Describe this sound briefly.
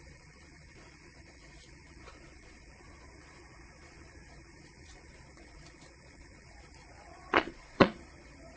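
Steady electrical hum under the soft handling of a tarot deck being shuffled by hand, with small card clicks.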